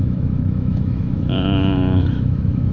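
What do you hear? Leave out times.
Steady low rumble like running vehicles.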